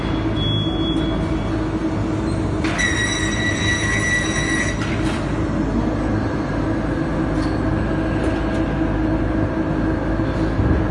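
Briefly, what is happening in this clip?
MgO board production line machinery running with a steady mechanical hum.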